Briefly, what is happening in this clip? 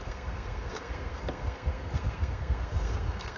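Eating at a table with bare hands: quiet chewing and small mouth and hand sounds.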